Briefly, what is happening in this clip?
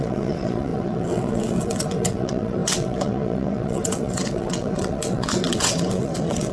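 Small pointed craft cutter scoring a diamond painting's plastic cover sheet along washi tape.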